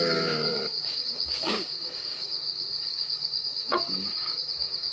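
Crickets chirring in a steady, high, finely pulsing drone. About four seconds in comes a single sharp clink as a plate is set down on a wooden table.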